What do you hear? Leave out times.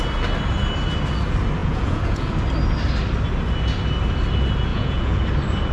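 Steady outdoor background noise with a strong low rumble and a few faint high tones.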